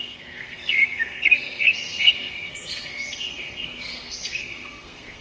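A flock of budgerigars chirping and chattering, with a run of louder, sharper calls between about a half and two and a half seconds in.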